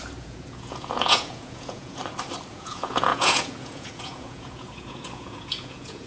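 Corn on the cob being bitten and chewed, kernels crunching off the cob, with two louder bites about a second in and around three seconds in, then a few soft mouth smacks.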